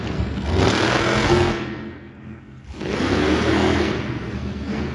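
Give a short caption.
Monster truck engine revving hard in repeated bursts, rising and falling.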